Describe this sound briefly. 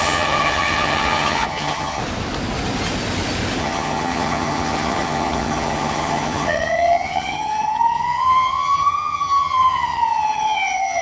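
Emergency vehicle sirens in traffic, in several cuts. First a steady-pitched siren.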